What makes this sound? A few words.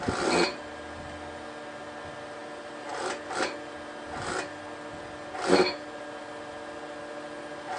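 sewing machine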